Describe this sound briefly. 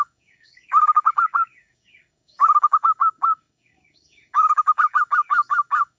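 Zebra dove calling.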